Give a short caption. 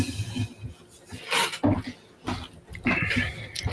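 Beer tasting at a table.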